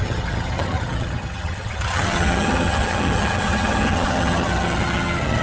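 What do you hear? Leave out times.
Kubota GL-301 tractor's diesel engine running while its front loader works snow.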